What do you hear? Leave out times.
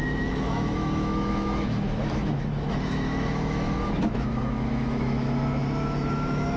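Subaru Impreza WRX STI rally car's turbocharged flat-four engine pulling hard.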